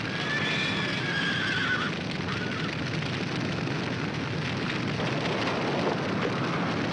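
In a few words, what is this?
forest fire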